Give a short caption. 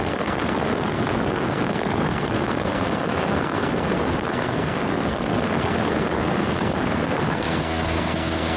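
Cessna 172 floatplane's engine and propeller droning steadily in the cabin in cruise flight.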